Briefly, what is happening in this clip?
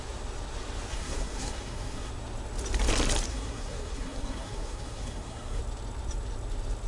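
Ford 351 Windsor V8 exhaust through a single-inlet, dual-outlet Flowmaster Delta Flow 50 series muffler, heard from inside the van's cabin as a steady low drone.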